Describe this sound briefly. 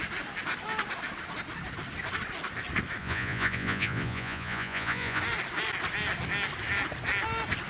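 A large flock of waterfowl calling continuously: many short calls that rise and fall, overlapping one another, over a low uneven rumble.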